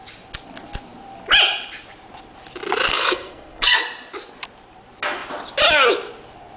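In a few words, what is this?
puppy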